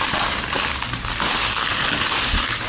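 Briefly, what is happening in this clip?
Heavy plastic shrink wrap being pulled and worked off a transformer tank, crinkling and crackling irregularly.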